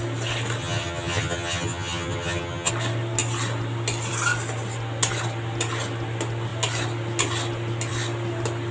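Metal spatula scraping and knocking against a metal kadhai in irregular strokes as a thick ground onion, garlic and ginger masala paste is stirred and fried in mustard oil, with a light sizzle underneath. This is the stage of frying the paste until the oil separates.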